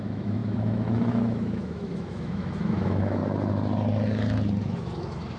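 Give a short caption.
Scania 164 480 truck's 16-litre V8 diesel driving past.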